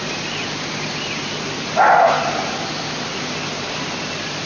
Каптаруны, Беларусь - The Roe
The roe is screaming in nearby Sleepy Hollow
collection of Kaptarunian Soundscape Museum